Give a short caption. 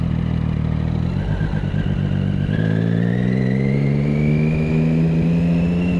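Triumph Street Triple 675R's inline three-cylinder engine through an Akrapovic exhaust, heard from the rider's seat with wind noise.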